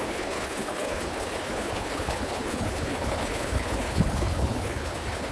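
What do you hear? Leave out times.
A shallow stream running over a stony bed, a steady rush of water.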